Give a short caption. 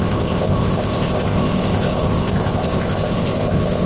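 Rebuilt 1964 single-cylinder air compressor pump, belt-driven by an electric motor, running steadily on its first run after the rebuild: a rapid, even beat from the pump over a steady motor hum.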